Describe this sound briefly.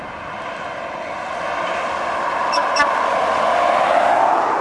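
Truck air horns blown by passing heavy lorries.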